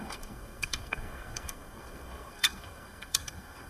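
Light, scattered clicks and ticks of wires and small metal parts being handled as the wires are fed back through the plasma cutter's front-panel connector hole, with two sharper clicks near the end.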